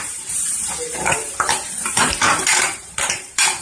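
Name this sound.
spoon in pan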